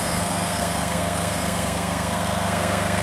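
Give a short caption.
A motor running steadily with a low hum under a hiss.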